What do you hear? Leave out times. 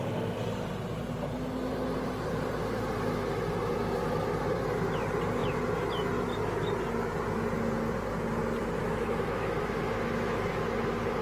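Caterpillar E120B hydraulic excavator's diesel engine running steadily.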